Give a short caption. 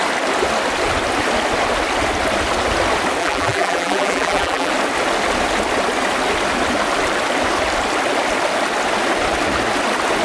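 Shallow rocky stream rushing steadily over stones, a constant even wash of water.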